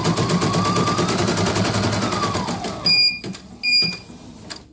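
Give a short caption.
CNY portable computerised embroidery machine, covers off, stitching a design: rapid needle strokes under a motor whine that rises and falls in pitch as it runs.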